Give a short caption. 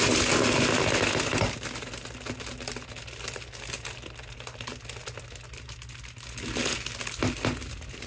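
Mylar foil balloon crinkling loudly as hands squeeze and press it flat to force the air out. It comes in several bouts with quieter pauses between.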